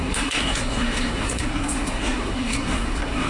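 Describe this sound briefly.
Person eating rice and curry by hand from a steel plate: scattered small clicks and smacks of chewing and of fingers working the food on the plate, over a steady low hum.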